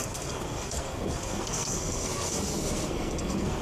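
Car cabin noise as the car moves off: a steady low engine and road rumble with a few light clicks and rattles, one sharper knock about a second in.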